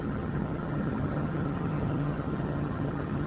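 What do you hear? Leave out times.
Yamaha R15 motorcycle accelerating hard through the gears.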